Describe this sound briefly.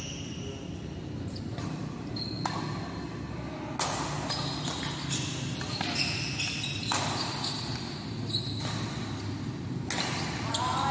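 Badminton rackets striking a shuttlecock in a fast doubles rally.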